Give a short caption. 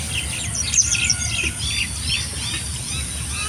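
Many small birds chirping in quick, high calls over a steady low background noise of open countryside.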